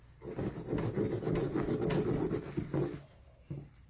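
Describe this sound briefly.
A carving-kit tool scraping and rubbing against a pumpkin's flesh in uneven strokes.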